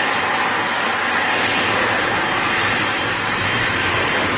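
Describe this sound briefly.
Boeing 777's twin GE90 turbofan engines running steadily as the airliner taxis close by.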